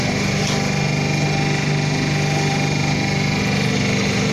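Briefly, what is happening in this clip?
Double-die paper plate making machine running with a steady motor hum while its dies press paper plates.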